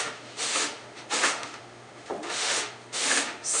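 A car-wash sponge rubbed back and forth over crumpled brown paper that is wet with paint and glaze, wiping the glaze off the raised creases: a run of short rubbing swishes, roughly one every two-thirds of a second.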